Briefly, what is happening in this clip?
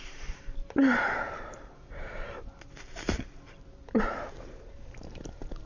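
A person biting into and chewing a sope, a thick fried masa cake topped with lettuce and cream, heard close up as many small crunches and wet mouth clicks.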